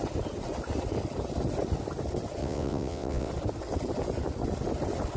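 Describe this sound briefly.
Wind buffeting the microphone of a moving motorbike, a steady low rumble with irregular gusts, mixed with the noise of riding on a wet road.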